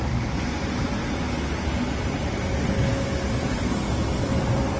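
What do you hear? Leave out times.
Red Rattler heritage electric suburban train (set F1) rolling past on the near track with a steady low rumble. A faint tone rises and fades now and then.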